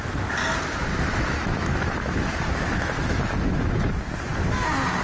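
Gale-force wind, about force 8 to 9, buffeting the microphone in a loud, unbroken rumble.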